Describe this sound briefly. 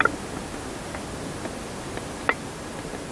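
A handful of sharp, scattered clicks and knocks.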